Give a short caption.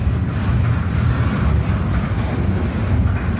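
Double-stack container cars of a freight train rolling past: a steady low rumble of steel wheels on the rails, with occasional faint clicks.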